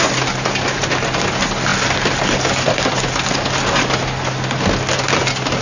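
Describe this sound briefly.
Rustling and crinkling of a foil-faced foam insulation sheet being handled and fitted against the van's metal wall.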